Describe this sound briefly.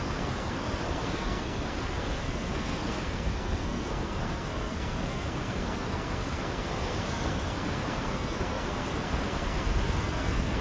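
Ocean surf breaking on a rocky shoreline: a continuous wash of noise that swells a little a few times as larger waves come in.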